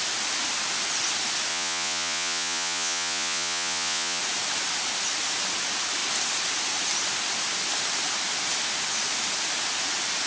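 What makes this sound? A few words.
hiss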